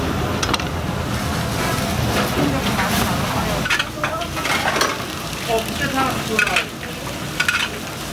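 Steady sizzling of food frying on a hot iron griddle, with scattered light clicks of dishes and utensils being handled.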